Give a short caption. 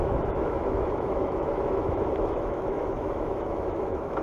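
Bicycle rolling along a paved road: steady tyre and wind noise, with a few low gusts on the microphone.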